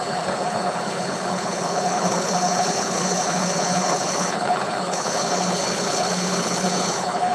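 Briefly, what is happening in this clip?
A letter-Q twist drill in a machine spindle cutting into a round metal bar, running steadily with a thin high cutting hiss.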